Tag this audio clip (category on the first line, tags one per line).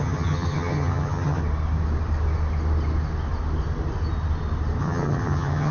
Soundscapes > Nature
alice-holt-forest
field-recording
meadow
natural-soundscape
nature
phenological-recording
raspberry-pi
soundscape